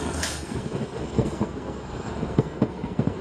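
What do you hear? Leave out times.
An Indian Railways WDG4D diesel locomotive passing at speed.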